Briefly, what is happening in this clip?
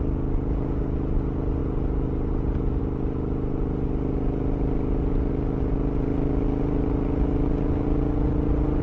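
Big-bore 865cc Royal Enfield Interceptor parallel-twin running through high-flow headers and mufflers, holding a near-steady engine speed with its pitch drifting only slightly, over a heavy low rumble.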